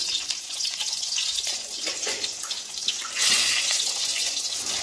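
Whole spices (bay leaves and cardamom pods) sizzling in hot mustard oil in a pan: a steady hiss that grows louder about three and a half seconds in.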